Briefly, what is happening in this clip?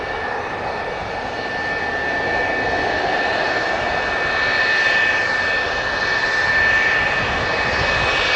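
F-4EJ Kai Phantom II's twin J79 turbojets running at taxi power: a steady high whine over a broad rushing jet noise, growing gradually louder as the jet taxis toward the listener.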